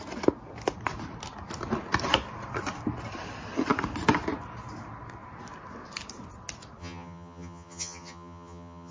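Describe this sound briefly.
Cardboard packaging and plastic wrapping being handled and opened: rustling, crinkling and tearing, with scattered sharp clicks.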